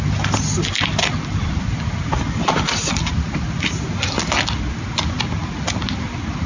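Scattered short scuffs and swishes from a Baguazhang practitioner's footwork on asphalt and his clothing as he moves through a form, over a steady low rumble.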